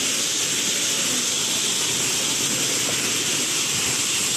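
Steady rushing hiss of a small waterfall splashing down a rock face, with a brief click near the end.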